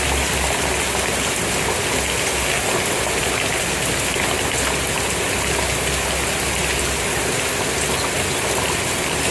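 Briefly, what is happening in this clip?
Steady light rain pattering outside a window, with faint drips throughout.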